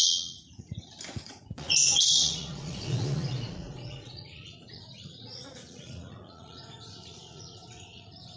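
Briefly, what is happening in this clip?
Caged quail calling.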